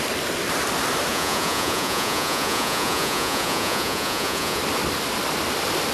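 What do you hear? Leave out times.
Whitewater rapids rushing steadily over rocks, a loud even roar of river water that does not let up.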